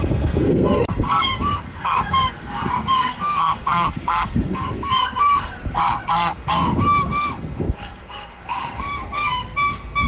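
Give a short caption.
A flock of domestic geese honking.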